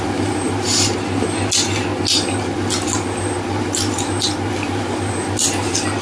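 Crisp pani puri shells crunching and cracking as they are chewed and broken with the fingers, a few sharp cracks, the loudest about two seconds in and again past five and a half seconds, over a steady low hum.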